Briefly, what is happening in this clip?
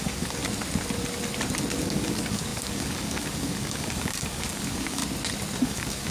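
Wood campfire burning, with irregular sharp crackles and pops over a steady soft hiss, a few snaps louder than the rest.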